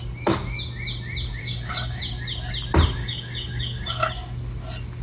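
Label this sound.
throwing knife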